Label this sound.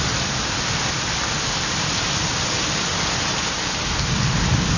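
rainstorm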